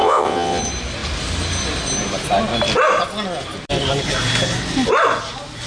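A dog barking in short single barks: two in quick succession at the start, one about two and a half seconds in and one near the end, over a low murmur of voices.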